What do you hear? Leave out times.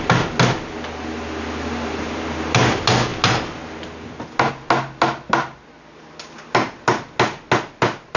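Hammer striking wood in bursts of blows.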